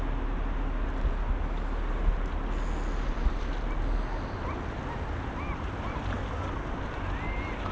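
Wind buffeting the microphone over a steady low rumble, with a few faint short chirps in the second half.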